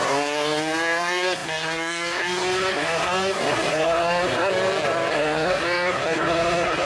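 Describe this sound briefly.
Several two-stroke underbone racing motorcycles accelerating hard, their engines rising in pitch in repeated, overlapping sweeps.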